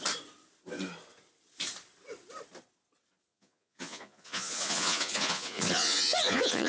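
Playing cards slapped and turned over on a tabletop, then, after a short silent gap, a burst of stifled laughter, gasps and squeals from a small group, rising in the last few seconds.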